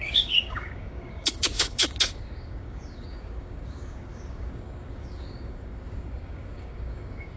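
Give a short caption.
White-rumped shama singing: varied whistled phrases and short rising and falling notes, broken by a few short bursts of rapid, loud clicking. A steady low rumble runs underneath.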